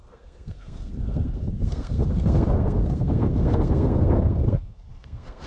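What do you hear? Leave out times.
Heavy, irregular rumbling on the body-worn camera's microphone, coming and going in long gusts, typical of wind buffeting and movement as the wearer walks over grassland.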